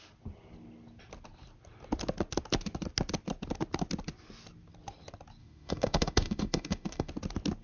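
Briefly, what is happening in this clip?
Typing on a computer keyboard: runs of rapid key clicks broken by short pauses.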